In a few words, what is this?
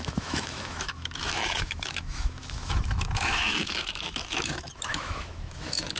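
scraping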